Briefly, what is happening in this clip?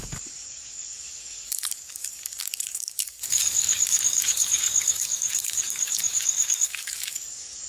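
Crickets chirping steadily in an evenly pulsing high trill.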